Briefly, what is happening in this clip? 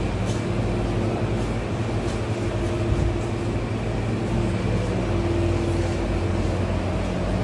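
Steady low hum in a hall.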